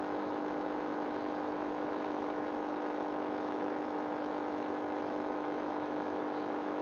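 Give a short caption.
Steady hum with one strong low tone and fainter higher tones above it.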